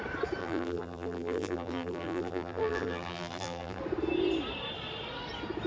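Domestic pigeons cooing over and over, short low warbling calls that glide up and down. A brief higher chirping call comes about four seconds in.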